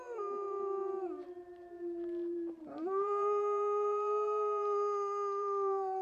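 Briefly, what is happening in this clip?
Wolves howling in chorus, a white wolf among them: long, steady howls at different pitches overlapping.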